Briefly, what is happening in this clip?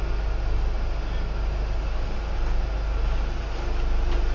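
Steady low rumble of a sailing trimaran under way, heard from inside its cabin, with a few faint steady tones over it.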